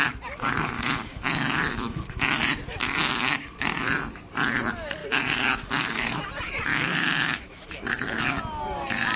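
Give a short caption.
Small dog growling in play, in rapid repeated bursts close to the microphone.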